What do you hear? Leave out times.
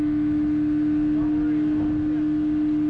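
Boat's outboard motor running at speed with a steady droning whine and rushing wind and water.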